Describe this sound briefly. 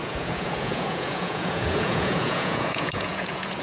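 Small, sharp clicks of oyster shells being handled, scattered over a steady outdoor background noise.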